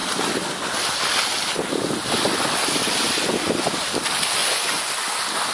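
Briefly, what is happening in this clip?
Small sea waves lapping and washing up onto a fine-pebble beach.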